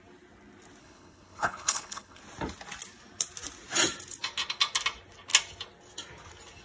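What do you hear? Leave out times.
Steel motor mounting plate and engine being shifted and lined up on a go-kart's steel frame.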